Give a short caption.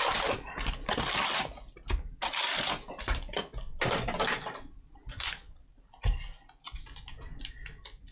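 Trading card box and packs being opened by hand: wrapping tearing and crinkling in irregular bursts, with sharp clicks and rustles of handling in between.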